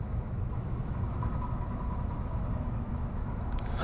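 Steady low rumble of outdoor background noise, with a short burst of clicking near the end.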